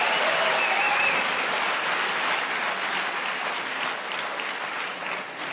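Audience applauding in a large hall. The applause slowly dies down and thins out into scattered individual claps near the end.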